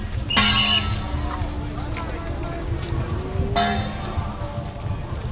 Matsu Pilgrimage Procession, A lot of people, Directing traffic, Whistle sound, Footsteps